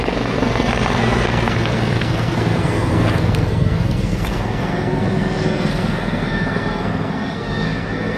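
Firefighting helicopter flying low overhead: a steady rotor chop over the engine's turbine whine, easing slightly near the end as it moves off.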